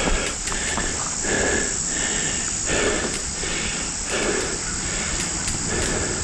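Mountain biker breathing hard in quick, even breaths, over steady hiss and a few light knocks from the bike on the trail.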